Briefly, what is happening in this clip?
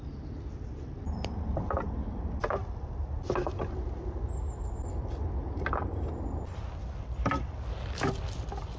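Peeled wooden poles knocking against each other and the log rails as they are laid down side by side to form a raised platform: about a dozen sharp wooden knocks at irregular intervals.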